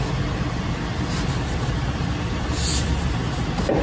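The 2016 Ford F-150's 3.5-litre naturally aspirated V6 idling with a steady, quiet low rumble and no sound of exhaust leaks.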